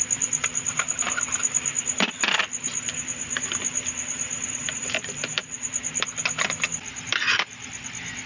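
Plastic pens and markers clicking and clattering as they are picked up and dropped into a fabric pencil case and a pen holder, with a few sharper knocks. A steady, high, pulsing trill runs underneath.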